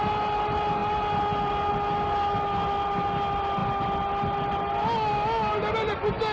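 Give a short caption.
Football TV commentator's drawn-out goal cry, "goool", held on one high note.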